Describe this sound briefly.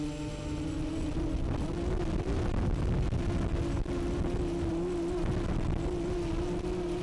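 Drone's electric motors and propellers buzzing loudly, heard from its own on-board camera: a steady hum that wavers slightly in pitch as the throttle changes, over a rushing noise.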